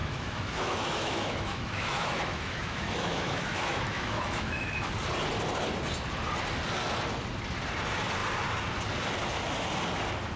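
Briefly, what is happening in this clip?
A locomotive running close by: a steady low hum under a loud rushing noise, with short irregular surges.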